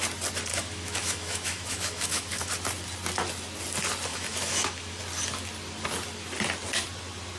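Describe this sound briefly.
Scissors snipping open a plastic bubble mailer, with crinkling of the plastic packaging and small packets tapped and set down on a glass-topped table.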